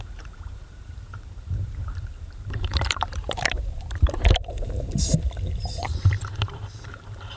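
Sea water sloshing and splashing around a waterproof action camera bobbing at the surface, with a steady low rumble. The splashing comes in bunches from about two and a half seconds in, while the camera briefly dips underwater.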